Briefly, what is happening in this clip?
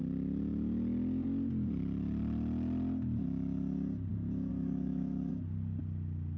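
Motorcycle engine running under load on a rough dirt climb, its pitch rising and falling again and again as the throttle is opened and eased.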